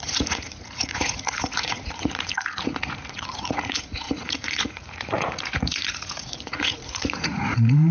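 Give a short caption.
Close-miked eating: biting into and chewing a soy-marinated soft-boiled egg with rice, full of wet mouth sounds and lip smacks.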